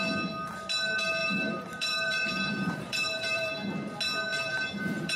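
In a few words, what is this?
church bell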